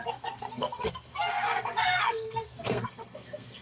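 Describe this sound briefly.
Chickens clucking in short repeated calls, with two longer, higher squawks.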